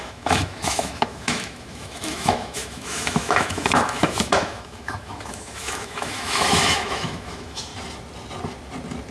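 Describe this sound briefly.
Measuring cup clinking and scraping inside a paper flour bag as flour is scooped out, the first clink ringing, with the paper bag rustling.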